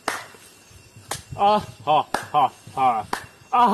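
Finger snaps, four sharp ones about a second apart, keeping a beat. A man's voice in short syllables fills the gaps between the later snaps, and a long drawn-out vocal note starts near the end.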